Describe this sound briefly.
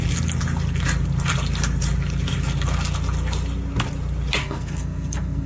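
Homemade borax slime with glitter and confetti mixed in, squeezed and folded by hand: wet, sticky clicks and pops come irregularly, with a few louder pops, over a steady low hum.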